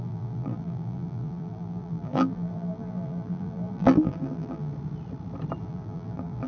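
Sharp knocks and taps on a wooden owl nest box as an eastern screech owl leaves the entrance hole: one about two seconds in, a louder one about three and a half seconds in, then a few faint ticks, over a steady low hum.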